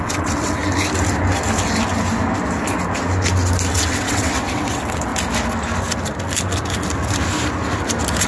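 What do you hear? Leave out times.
Scratching and small clicks of hands working compost and small plastic plant pots while potting gladiolus corms, over a steady low hum.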